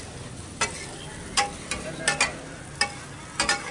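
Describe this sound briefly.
Steel spatulas clanking and scraping on a large flat tawa griddle as meat is chopped and stirred, about ten sharp ringing clacks at an uneven pace over a steady sizzle of frying.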